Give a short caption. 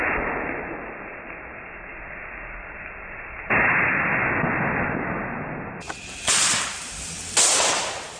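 Fountain fireworks (a crackling glitter cone and a Flower Power fountain) spraying sparks with a rushing hiss.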